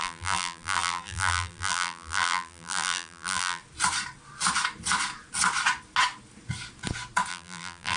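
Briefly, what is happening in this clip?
A kitchen knife chopping spring onion on a plastic cutting board.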